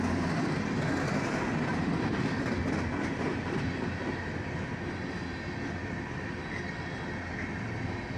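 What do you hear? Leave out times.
Coal train gondola cars rolling past at close range: a steady rumble of steel wheels on rail with a clickety-clack of the wheels. A thin, steady high wheel squeal runs underneath.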